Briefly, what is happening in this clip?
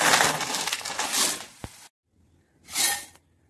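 Hand preparation of a dry Maggi noodle snack.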